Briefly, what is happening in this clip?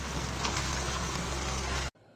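Tracked mobile rock crusher running: a steady engine drone under a dense, loud clatter of crushed stone pouring off its conveyor onto the pile.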